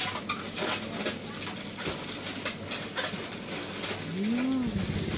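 A person eating a piece of fruit: scattered small wet clicks and smacks of the mouth chewing. Near the end, one short closed-mouth "hmm" that rises and falls as she tastes it.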